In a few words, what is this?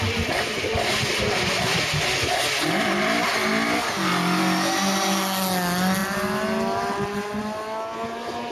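rally car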